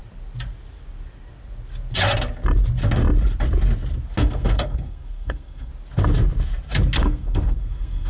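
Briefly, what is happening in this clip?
Irregular knocks, scrapes and thumps on a pickup truck's sheet-metal bed, from boots shifting on it and a dead deer being dragged up over the tailgate, with a low rumble underneath.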